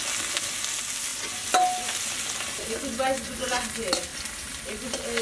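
Hilsa fish steaks sizzling as they shallow-fry in hot oil in a kadai, a steady hiss, with a sharp metal clink about one and a half seconds in as a piece is lifted out with a metal spatula.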